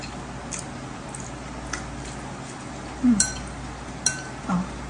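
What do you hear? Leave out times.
A person chewing a mouthful of noodles, with wet mouth sounds and a few light clicks.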